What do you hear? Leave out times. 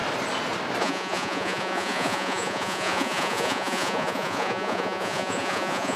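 Freight train of enclosed autorack cars rolling past at steady speed: the even noise of steel wheels running on the rails.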